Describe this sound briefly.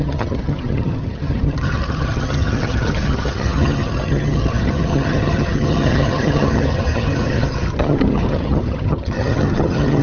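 Rockrider XC 900 mountain bike ridden over a forest trail: a steady rush of wind buffeting the action-camera microphone over tyre noise, with scattered short knocks and rattles from the bike.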